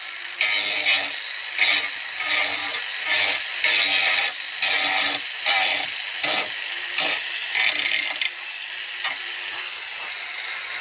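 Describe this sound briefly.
Handheld electric grinder working rusty metal: it grinds.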